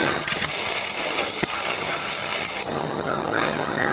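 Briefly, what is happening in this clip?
MIG welding arc crackling and hissing in two runs.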